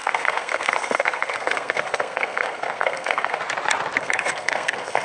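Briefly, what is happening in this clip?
Hoofbeats of two racking horses on a road: a fast, even patter of hoof strikes that fades as the horses move away.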